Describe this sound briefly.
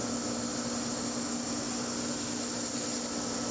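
2015 Multicam 3000 Series CNC router running, its spindle and bit milling pockets in a white sheet.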